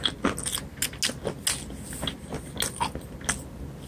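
A person chewing food close to the microphone: scattered, irregular soft clicks and crunches.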